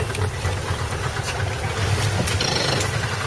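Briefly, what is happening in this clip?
A passenger motorboat's engine running steadily under way, a continuous low drone.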